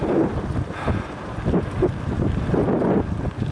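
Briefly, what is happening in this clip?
Wind buffeting the microphone of a camera carried on a mountain bike riding a dirt forest track. Under it runs the rumble of the tyres on the rough ground, with irregular jolts and rattles over the bumps.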